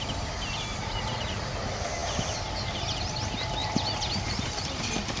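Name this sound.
horse hooves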